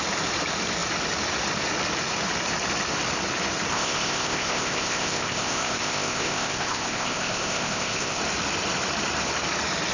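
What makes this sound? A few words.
stream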